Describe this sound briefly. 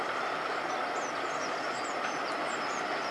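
Diesel locomotive hauling a passenger train, approaching from a distance: the engine drone grows slowly louder. Birds chirp over it.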